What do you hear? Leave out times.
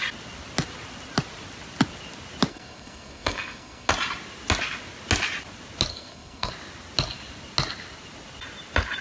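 Pegs being hammered into the ground for marking out.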